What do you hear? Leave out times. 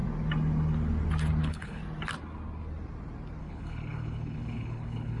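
A motor vehicle's engine running nearby.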